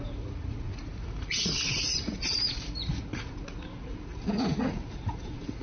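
Macaques calling: a loud, harsh, high scream about one and a half seconds in and a shorter one right after it, then a quieter short call about four and a half seconds in.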